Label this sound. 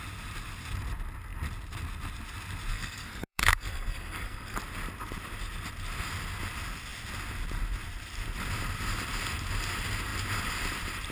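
wind noise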